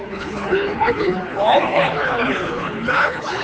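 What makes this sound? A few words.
voices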